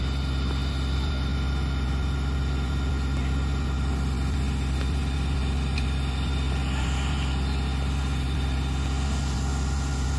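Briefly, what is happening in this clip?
Heavy 8x8 military truck's diesel engine idling steadily, a deep even hum that does not change in pitch or level.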